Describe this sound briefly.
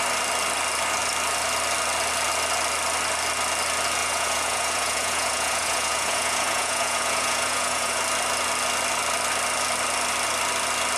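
Steady mechanical running noise with hiss, typical of a 16mm film projector running while a silent film is transferred. The level and tone stay even throughout, with no sound from the steam locomotive itself.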